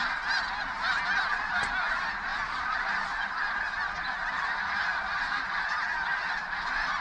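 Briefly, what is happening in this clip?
A large flock of snow geese calling: a dense, unbroken chorus of honks that swells steadily louder as the flock comes in.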